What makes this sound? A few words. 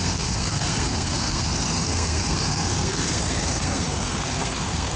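sizzling meat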